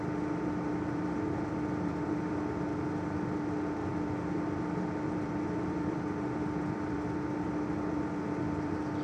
the city, the country & me: may 6, 2011
Solingen, Germany, 6 May 2011, 11:51